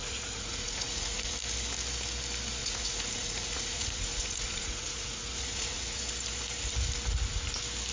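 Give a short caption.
Potato sticks frying in oil in a frying pan: a steady sizzle with light crackling while the first side browns.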